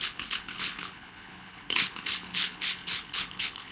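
A small water spray bottle (mister) spritzing water onto card. It gives short, quick hissy pumps: a few in a row, a pause of about a second, then a faster run of about eight.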